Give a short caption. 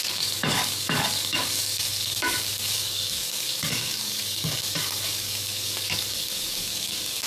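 Diced potatoes and vegetables sizzling in a frying pan, with a spatula scraping and clacking against the pan as they are stirred.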